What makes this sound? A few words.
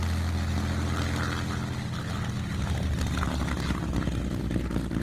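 aircraft engine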